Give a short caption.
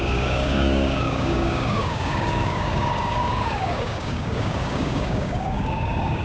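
Snorkeled ATV engine pulling hard through deep muddy water, over the wash of churned water and mud.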